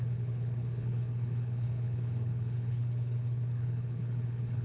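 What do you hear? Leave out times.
Cessna 210's piston engine and propeller droning steadily in flight, heard from inside the cockpit: a deep, even drone that holds the same pitch throughout.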